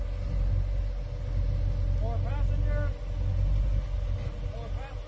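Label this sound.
buggy engine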